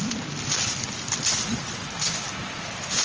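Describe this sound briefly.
Footsteps through dry corn stalk residue.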